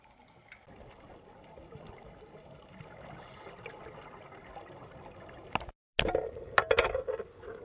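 Underwater camera audio of scuba diving: a muffled water rush that grows louder, then, after a brief dropout, louder crackling bursts of exhaled regulator bubbles.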